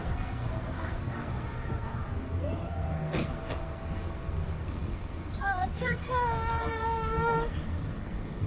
Degesch, eine Audioinstallation im Marzili
Jetzt Kunst 2011, Kunstausstellung in der Nachsaison, Rudy Decelière, Audiointallation, installation sonore, Degesch, le son est und nuée invisible, emplissant lair
16 October 2011, 15:40